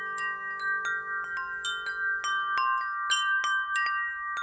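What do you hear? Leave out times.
Wind chimes tinkling.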